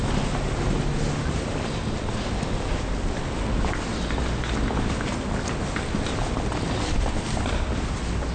Poschiavo, caminare
Spaziergang durch Poschiavo, südliches Flair in Strömen
Poschiavo, Switzerland, 17 July, ~15:00